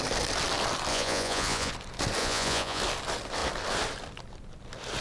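Tissue paper rustling and crinkling as it is unfolded and pulled away from a pair of sneakers in their box, easing off briefly about two-thirds through before picking up again.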